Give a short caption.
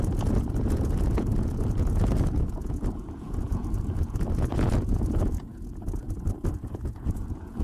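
Wind buffeting the microphone, with the rattles and knocks of a mountain bike jolting down a rough off-road descent.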